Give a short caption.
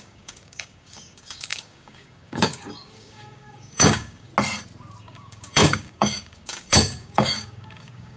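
Cleaver chopping on a wooden chopping block.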